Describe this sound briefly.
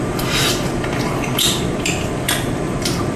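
A person biting and chewing seasoned fried chicken: scattered short crunches and chewing sounds.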